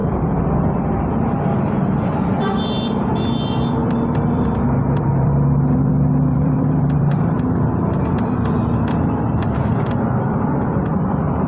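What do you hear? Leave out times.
City bus running, with steady engine and road noise heard from inside the cabin.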